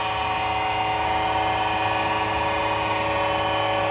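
Small submersible pump humming steadily as it circulates white vinegar through a tankless water heater to descale it, with the return flow pouring back into the bucket. The sound cuts off suddenly near the end.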